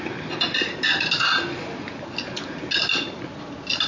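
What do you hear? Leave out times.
A metal spoon scraping and clinking against a plate while scooping up soft food: a series of short, ringing clinks.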